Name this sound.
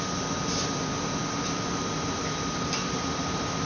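machine hum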